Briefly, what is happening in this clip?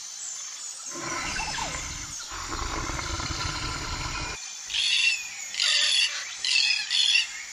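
Low, noisy rumbling from a herd of elephants.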